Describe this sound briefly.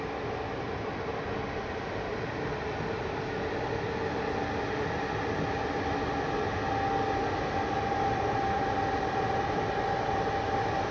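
CFR class 47 electric locomotive moving off slowly, its equipment running with a steady hum and a whining tone that rises a little.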